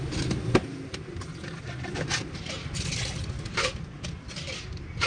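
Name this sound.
traffic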